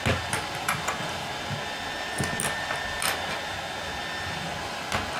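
Small plastic Lego pieces clicking and snapping as they are fitted together by hand, with light taps of plastic on a wooden tabletop. The clicks are faint and scattered: several in the first second, a few more around the middle and one near the end.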